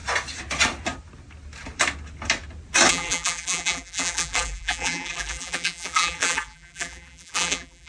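Thin sheet-metal motherboard I/O shield being pushed into the back of a PC case: scattered light clicks, taps and scrapes as it is worked into its opening.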